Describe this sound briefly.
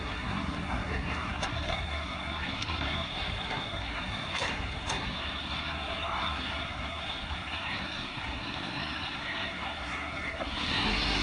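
Side-loader garbage truck's diesel engine running at a distance.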